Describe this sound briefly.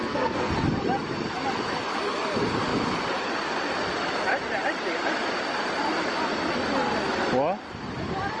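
Steady rush of a waterfall and its stream, with people's voices scattered over it.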